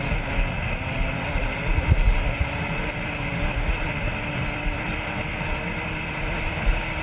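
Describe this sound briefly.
KTM 200 SX two-stroke dirt bike engine running steadily at speed, with heavy wind buffeting on a helmet-mounted camera's microphone.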